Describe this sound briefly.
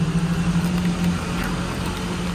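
Indoor room tone: a steady low hum with scattered sharp clicks and clinks, about eight in all.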